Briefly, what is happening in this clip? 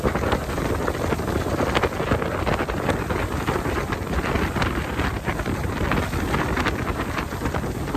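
Wind buffeting the microphone on a fast-moving open speedboat, with the boat's engine running and water rushing past underneath, steady throughout.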